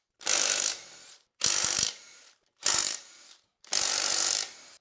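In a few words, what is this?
impact driver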